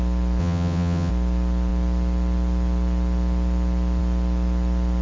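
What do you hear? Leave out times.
Steady electrical mains hum, buzzy with many overtones, over a constant hiss, unchanging throughout with no other sound.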